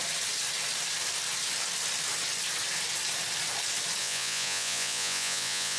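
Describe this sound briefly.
Shower running: a steady rush of water spraying into a bathtub behind the curtain.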